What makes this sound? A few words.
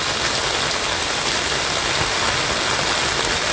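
rain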